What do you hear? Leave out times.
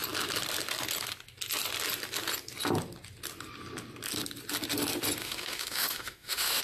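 Clear plastic bag and paper packing wrap crinkling as they are handled and opened by hand, in irregular spurts with short pauses.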